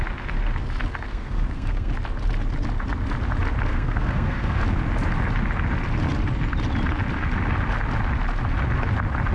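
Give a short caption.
Wind rumbling on the microphone and bicycle tyres crunching over gravel as an e-bike rides along a gravel path, with scattered clicks of loose stones.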